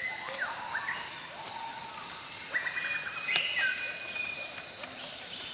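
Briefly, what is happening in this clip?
Tropical rainforest ambience. A steady, high, pulsing insect chorus runs throughout, and many whistled animal calls rise and fall in pitch over it.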